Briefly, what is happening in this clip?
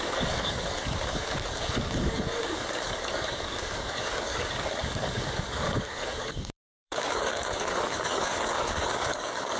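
Steady heavy rain falling and pattering on a concrete patio and a stainless steel gas grill.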